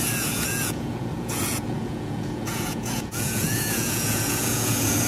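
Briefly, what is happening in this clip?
Ridgid cordless drill driving wood screws through a dinette table's pedestal base plate into the RV floor, its motor whining with a pitch that wavers under load.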